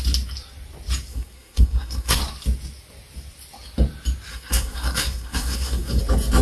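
A knife cutting through a woodpigeon carcass on a wooden chopping block: faint, scattered crunches and scrapes with light knocks against the wood.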